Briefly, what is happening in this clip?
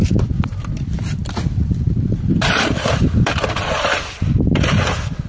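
Shovel scraping and scooping through wet mud plaster in a metal basin, in a run of irregular scrapes and crunches.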